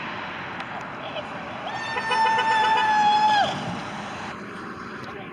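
Street noise with voices. About two seconds in, a horn sounds one long steady note for about a second and a half, sagging in pitch as it stops.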